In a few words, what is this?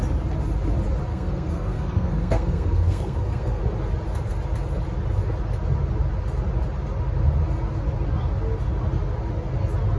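train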